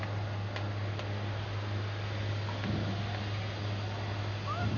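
Steady low hum under a light background hiss, with two faint clicks of a metal spoon against a plate about a second in. Near the end come a few short, rising squeaky calls, the loudest sounds here.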